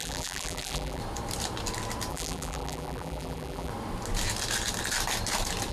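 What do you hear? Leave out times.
Foil trading-card pack wrappers being torn open and crinkled, in three short bouts of crackling.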